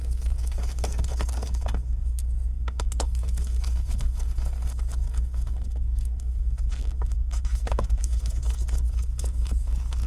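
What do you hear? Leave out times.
Small Phillips screwdriver backing the screws out of a laptop's plastic bottom cover: scattered light clicks and scrapes of metal on plastic and small screws. A steady low hum runs under it throughout.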